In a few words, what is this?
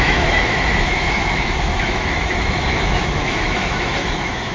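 rumble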